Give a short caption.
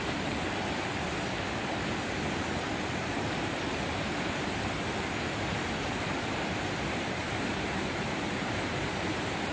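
Whitewater river rapids rushing over boulders.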